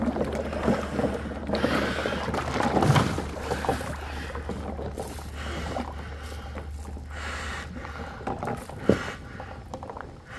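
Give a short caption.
Water and ice blocks sloshing in a stock-tank ice bath as a man lowers himself in.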